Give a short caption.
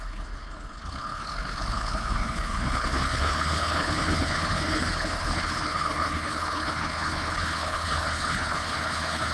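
Diesel engine of a 22.5-ton Dynapac nine-wheel pneumatic tire roller running as it approaches, growing louder.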